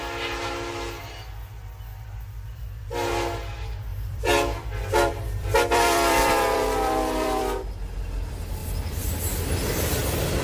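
Union Pacific diesel freight locomotive sounding its air horn as it passes. A long blast runs into the start, a few shorter blasts follow, and a final long blast ends about seven and a half seconds in, all over the locomotive's engine drone. After that comes the rumble and clatter of the freight cars rolling by.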